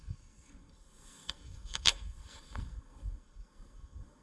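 Wind rumbling unevenly on the camera microphone, with a few short sharp clicks from handling the fishing rod and reel, the loudest about one and a half seconds in.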